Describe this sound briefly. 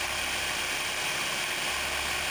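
Radio-control helicopter's motor and gear drive running at a steady speed, a dense mechanical whir with a constant high whine in it.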